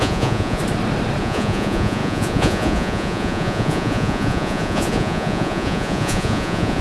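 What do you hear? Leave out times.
Kominato Railway KiHa 200 diesel railcar heard from inside the cab while running: a steady engine and wheel-on-rail rumble, with irregular sharp clicks and knocks scattered through it.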